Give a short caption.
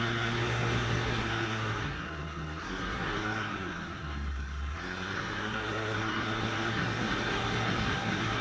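Paramotor engine and propeller running steadily under power.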